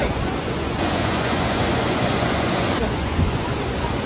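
Steady rushing of a river flowing over boulders below a bridge, a little fuller about a second in.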